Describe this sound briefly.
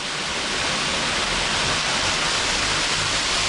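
Steady rushing of a small waterfall splashing into a rock pool.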